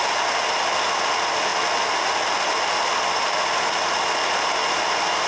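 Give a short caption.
Home-movie film projector running: a steady, unbroken mechanical whir.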